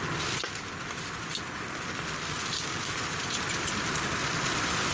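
Knife whittling a small piece of wood: a steady high scraping hiss of shaving, with a few sharp clicks as the blade bites.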